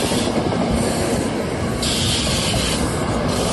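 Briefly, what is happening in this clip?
NJ Transit locomotive-hauled commuter train approaching and passing.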